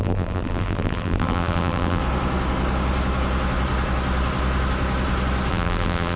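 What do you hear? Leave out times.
Diesel engine of an MSRTC bus running steadily under way, a constant droning hum.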